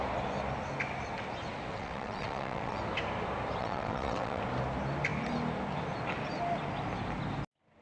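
Steady outdoor ambience: an even hiss over a low hum, with a few short high chirps about two seconds apart. It cuts off abruptly near the end.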